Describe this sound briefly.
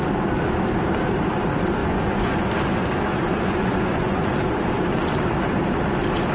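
Boeing 787-9 cabin noise during the takeoff roll: the engines run at high thrust with steady rushing air and rumble, and faint steady whine tones sit above it.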